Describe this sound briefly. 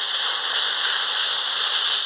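Toy trains rolling and crashing on plastic and wooden toy track, in several short cuts: rattling wheels and many quick clicks and clacks.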